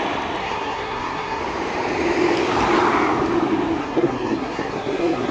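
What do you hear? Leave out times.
Road traffic on a busy city street: several cars drive past one after another, each swelling and fading.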